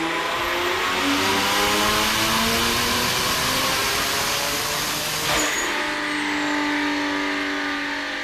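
Kia Stinger 3.3T's twin-turbocharged V6 at full throttle on a big-turbo kit, with a rising turbo whistle. About five seconds in, the throttle snaps shut with a sharp burst and the turbo whine falls away as the engine winds down.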